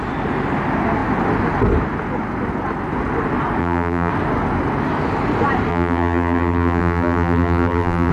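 Car driving through city traffic: steady road and engine noise that grows slowly louder, with one sharp knock about one and a half seconds in.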